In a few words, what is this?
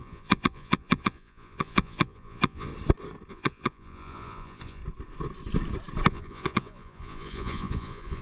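fishing reel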